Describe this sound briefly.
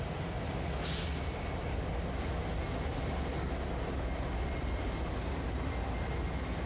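A Norfolk Southern diesel-hauled freight train passes with a steady low rumble of locomotives and rolling wheels.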